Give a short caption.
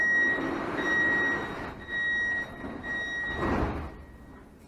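Munich U-Bahn door-closing warning.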